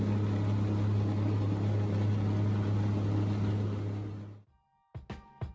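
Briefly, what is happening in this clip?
Small fishing boat's engine running at idle.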